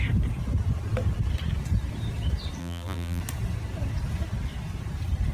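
Outdoor garden ambience: a steady low rumble with a few sharp clicks and several faint, short bird chirps.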